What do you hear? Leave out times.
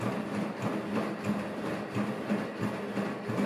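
ANYmal quadruped robot walking: a steady hum from its joint motors under a quick, uneven run of foot taps and clicks.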